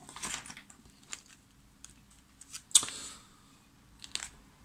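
Small metallic clicks and clinks of soldering iron tips being handled while a tip is chosen and swapped, about a dozen scattered ticks with a sharper click about three seconds in.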